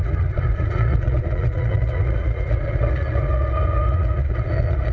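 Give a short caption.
Peugeot 207 rally car's engine running at speed on a dirt road, heard from inside the cabin: a heavy, steady rumble with the engine note rising and falling gently as the driver works the throttle.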